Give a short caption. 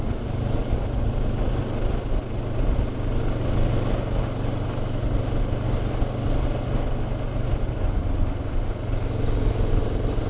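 Motorcycle engine running at a steady cruise under heavy wind noise on the bike-mounted camera's microphone.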